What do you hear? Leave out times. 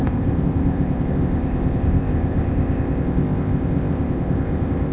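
Steady drone of an Airbus A320-family airliner's jet engines and rushing air as heard inside the cabin during the climb after takeoff. It is even and mostly low-pitched, with a few faint steady tones above it.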